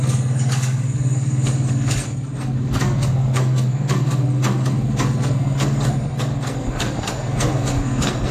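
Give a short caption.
A machine running with a steady low hum.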